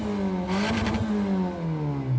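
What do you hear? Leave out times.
Toyota Premio's four-cylinder engine revving through a custom-built exhaust.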